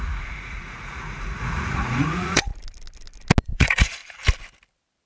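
Tricopter motors and propellers whining, pitch dropping as the throttle is eased off and then rising again, over low rumbling wind noise. About two and a half seconds in it strikes the ground with a sharp crack, followed by a quick series of cracks and knocks as it tumbles, breaking two arms and a propeller; the sound cuts off suddenly about four and a half seconds in.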